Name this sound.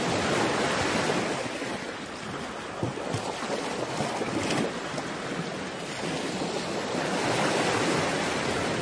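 ocean surf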